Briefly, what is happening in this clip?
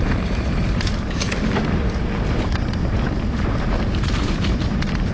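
Wind buffeting the microphone of a camera on a mountain bike at speed, a steady loud rush, with short rattles and knocks from the bike running over rough trail.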